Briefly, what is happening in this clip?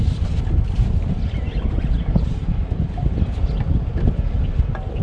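Wind rumbling on the microphone of a camera on a small open boat.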